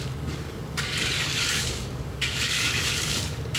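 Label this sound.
rake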